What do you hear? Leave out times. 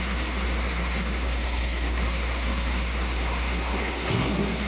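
KAMAZ truck's diesel engine running steadily with a low drone while it drives the hydraulic loader crane.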